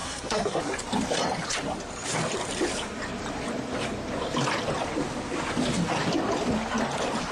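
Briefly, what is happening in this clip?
Freshly landed Australian salmon flapping in a landing net on a boat deck: irregular slaps and knocks.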